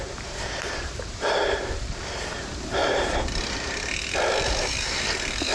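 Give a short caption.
Mountain biker breathing hard, winded from riding.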